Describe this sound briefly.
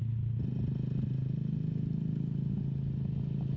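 Small motorcycle's engine running steadily while riding, heard close up from on board, with a low steady hum.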